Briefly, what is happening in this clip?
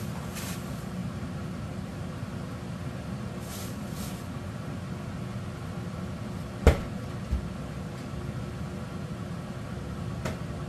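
Large pot of chicken baeksuk at a rolling boil, bubbling steadily. A few sharp knocks stand out.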